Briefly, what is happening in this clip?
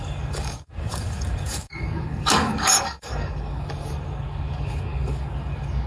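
Wooden chicken-run gate being opened.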